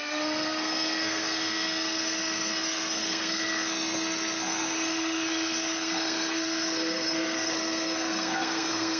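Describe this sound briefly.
Electric woodworking power tool running with a high motor whine. Its pitch sags and wavers again and again as it is loaded cutting wood.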